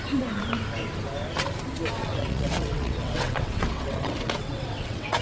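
A hand hoe striking garden soil in several sharp, irregularly spaced knocks while digging up galangal root.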